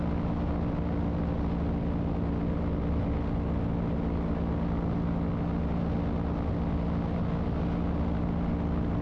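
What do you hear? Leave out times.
Light aircraft's engine and propeller running steadily in cruise flight, holding one unchanging pitch under a constant rush of air.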